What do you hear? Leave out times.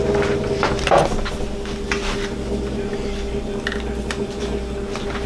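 Kitchen handling noise: a few scattered light knocks and clicks.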